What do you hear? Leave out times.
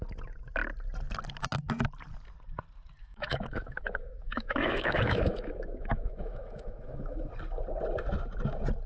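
Water sloshing and gurgling with irregular knocks and clatter, as from someone moving and handling gear in shallow river water.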